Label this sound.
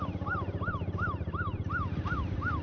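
police siren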